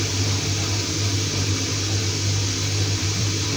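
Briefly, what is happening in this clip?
Steady low electrical hum with a hiss, like a small motor or fan running.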